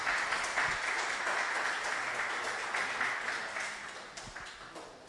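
Small audience applauding, the clapping dying away near the end.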